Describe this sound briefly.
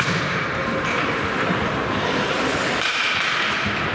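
Ice hockey rink ambience: a steady hall noise.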